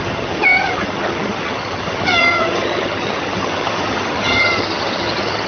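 A cat meowing three times, short falling meows about two seconds apart, after a sharp click at the very start.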